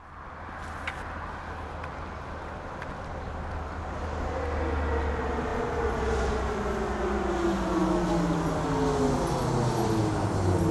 Tallinn, Kopli, Marati, trolly bus
trolly bus arrives and departs at marati station.